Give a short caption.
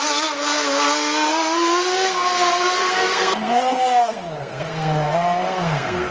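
Race car engines revving hard under full acceleration, the pitch climbing and dropping with each gear change.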